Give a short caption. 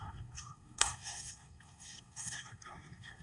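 Close-up eating sounds: a metal spoon clinking and scraping in a ceramic rice bowl.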